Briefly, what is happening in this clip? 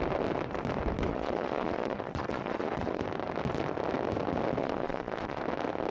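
A large fireworks set piece going off in a dense, rapid string of bangs and crackling pops.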